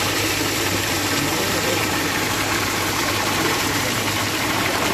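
Water cascade pouring from an overhead spout into a pool, a steady, dense splashing rush with a constant low hum beneath it.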